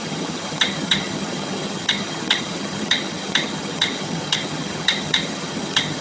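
Key clicks from an iPhone's on-screen keyboard as letters are typed one at a time: about fourteen short, sharp clicks, alike in tone, at an uneven pace of one to two a second.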